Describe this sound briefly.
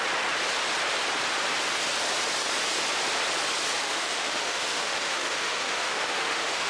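Robinson R44 Raven II helicopter in fast, low flight, heard from outside the cabin: a loud, steady rush of wind and rotor noise.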